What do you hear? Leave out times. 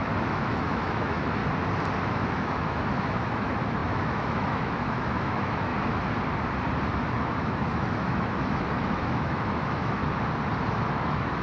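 Steady road traffic noise, an even wash without breaks or rises.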